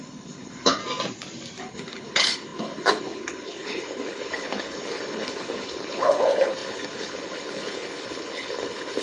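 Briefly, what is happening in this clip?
Wood fire in a mud chulha under a cooking pot, with a scattering of sharp cracks and knocks as the firewood is tended, and a few short animal calls in between.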